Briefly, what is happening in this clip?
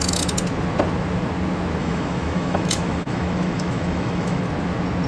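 Hand wiring tools at work.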